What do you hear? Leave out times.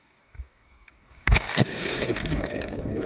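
Kayak on a rippling river.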